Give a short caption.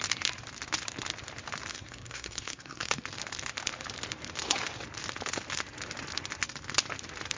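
Small wood campfire crackling, with a steady run of irregular sharp pops.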